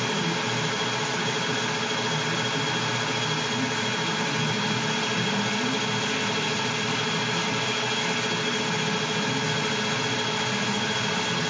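Metal lathe running steadily, its motor and spindle giving a constant hum with a thin high whine, while a recessed crown is cut into the muzzle of a rifle barrel.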